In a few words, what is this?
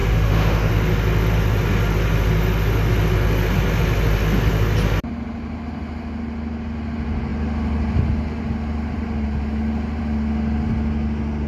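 excavator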